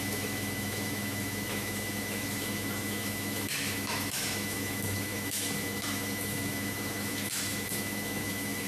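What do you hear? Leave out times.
Quantex Arc LR-13 disposable high-vacuum pump running with a steady hum while it draws the air out of a sealed PET bottle. The bottle crackles and crinkles as it collapses under the vacuum.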